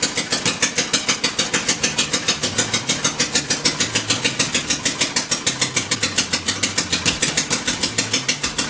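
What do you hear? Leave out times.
John Deere riding mower's engine running with a rapid, even pulsing exhaust.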